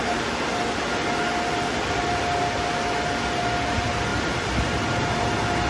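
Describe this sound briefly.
Car wash dryer blowers running, a steady rush of forced air with a faint steady whine.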